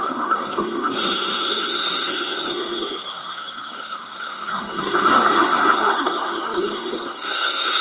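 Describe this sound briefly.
Scuba regulator breathing heard underwater: a rushing gurgle of exhaled bubbles alternates with a high hiss of air drawn through the demand valve.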